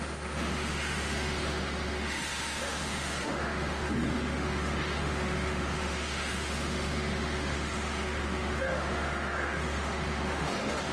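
Pendu high-speed two-saw lumber trimmer and its lugged chain transfer running: a loud, steady machinery din over a low hum. It cuts off suddenly near the end.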